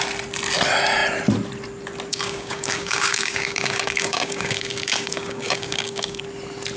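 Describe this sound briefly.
Crisp, hollow pani puri (golgappa) shells cracking and crunching as they are broken open and bitten, with chewing, in irregular crunches and clicks. A faint steady hum runs underneath.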